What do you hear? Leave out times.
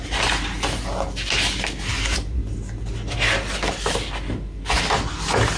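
Pages of a handmade junk journal being turned and handled.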